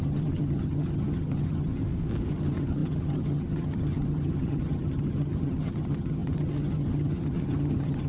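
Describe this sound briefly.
Steady low rumble of a Boeing 777-200ER's jet engines and airframe heard from inside the passenger cabin while the airliner taxis, even in level throughout.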